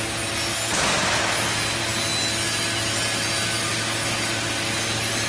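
Steady hum and noise of machinery running in a workshop hall. About a second in comes one sudden loud noise that dies away over about a second.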